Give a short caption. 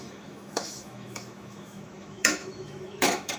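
Metal spoon clinking and scraping against a metal pan while scooping roasted white sesame seeds, about eight sharp clinks at irregular intervals. Between them runs the soft hiss of the seeds sliding and pouring.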